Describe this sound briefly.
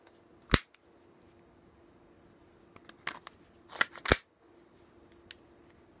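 Tokyo Marui G18C gas blowback airsoft pistol with an aftermarket metal slide (PGC/PROWIN), dry-fired: the slide cycles with sharp metallic clacks.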